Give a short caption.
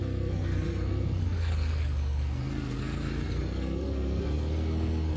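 Off-road vehicle's engine heard from inside the open cab while driving a dirt track.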